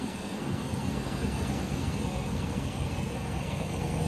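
Steady hum of street traffic with a vehicle engine running nearby.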